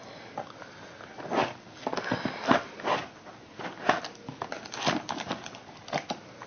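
Hands handling a headphone box and its packaging: irregular rustling with scattered light knocks and clicks, over a steady faint hiss.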